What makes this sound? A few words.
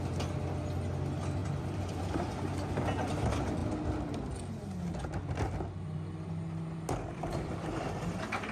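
garbage truck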